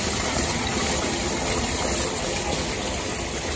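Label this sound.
water flow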